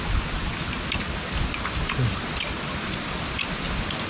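Eating sounds: light, irregular clicks and ticks of a spoon, dishes and chewing, a dozen or so spread unevenly over a steady background hiss.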